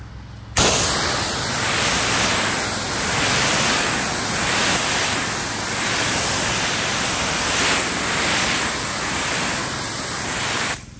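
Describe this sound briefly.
Pressure washer spray blasting leaves and debris off a concrete driveway.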